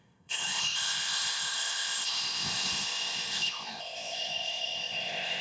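Cordless drill driving a new screw into a metal roof seam. The motor whine starts about half a second in, drops to a lower pitch a little past halfway, and cuts off just before the end.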